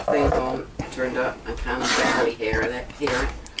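Low, indistinct speech, with a few light clicks and knocks from plastic PC fans being handled and set down.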